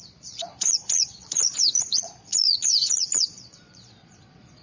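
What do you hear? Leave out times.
A white-eye (pleci) singing.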